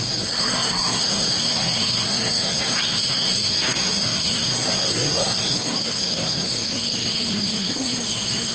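Night insects chirping steadily in a continuous high-pitched chorus at several pitches, with a couple of faint clicks about three and four seconds in.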